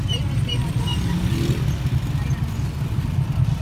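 Low, steady engine and road rumble heard from inside a moving vehicle driving through town traffic.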